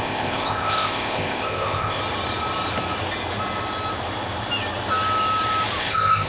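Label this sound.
backup alarm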